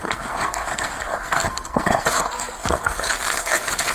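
A cardboard box and a bubble-wrapped plastic toy gumball machine being handled: irregular knocks, clicks and crinkling, with one sharp click about two seconds in.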